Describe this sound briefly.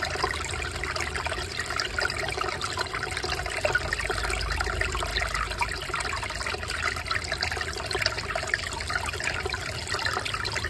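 Shallow, slow-moving creek trickling and babbling over rocks in a steady, even flow.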